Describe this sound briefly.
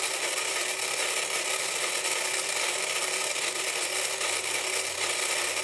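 Battery-powered mini whack-a-gator toy running, its small motor and plastic gears driving the gator heads up and down with a steady mechanical whir.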